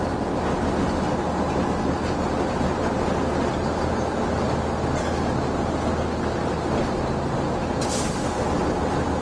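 Diesel shunting locomotive heard from inside its cab while running along the line: a steady engine drone with rail and wheel noise. A brief high-pitched burst cuts in about seven and a half seconds in.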